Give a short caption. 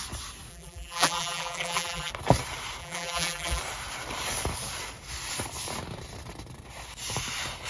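Paper sticker sheets rustling and sliding against one another as a stack of them is shuffled and fanned by hand.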